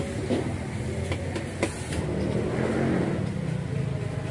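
Busy street-food stall din: a steady low rumble with sharp clinks and knocks of metal ladles and pots now and then, swelling a little about two and a half seconds in.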